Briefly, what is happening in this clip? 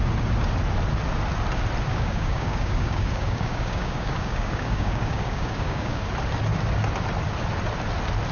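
Heavy rain on a window pane: a steady hiss with scattered ticks of drops striking the glass.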